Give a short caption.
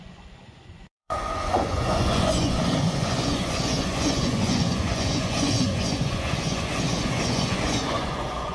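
An electric train's motor hum and running noise fading away as it pulls out.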